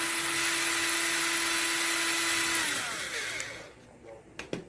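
Black & Decker cordless drill running steadily as it drills a hole through a metal car key blade; about three seconds in the trigger is released and the motor winds down with a falling whine. Two sharp clicks follow near the end.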